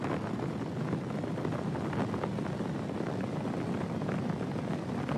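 Loud, steady rush of wind and road noise from a moving road vehicle.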